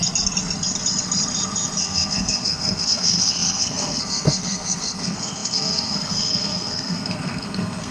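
A chorus of insects keeps up a steady, high-pitched pulsing buzz, with a single knock about four and a half seconds in.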